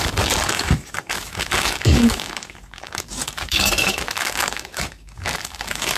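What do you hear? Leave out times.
Clear plastic packaging bag crinkling and rustling as hands pull it open to free a figure.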